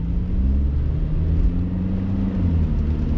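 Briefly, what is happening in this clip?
Car driving on a wet road, heard from inside the cabin: a low engine rumble and tyre hiss.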